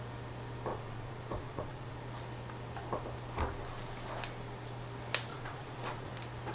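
Steady low hum with scattered faint ticks and clicks, and one sharper click about five seconds in.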